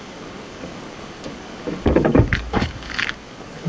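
A short clatter of knocks, clicks and scrapes about two seconds in, from handling a wooden batten and a metal corner bracket on a workbench, over a steady low hiss.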